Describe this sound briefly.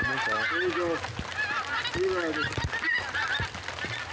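A large flock of pink-footed geese calling overhead.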